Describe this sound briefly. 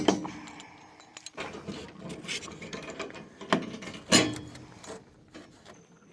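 Steel rebar being tied into place by hand with tie wire: irregular metallic scraping, rattling and rustling of the wire and bar against the plastic rebar chairs, with a few sharp clicks.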